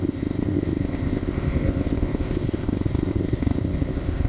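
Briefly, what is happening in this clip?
Motorcycle engine running steadily under load, with short knocks and rattles scattered throughout.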